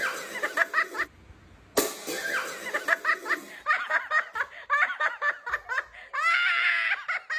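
Several people laughing hard in bursts, with a long high-pitched laugh near the end.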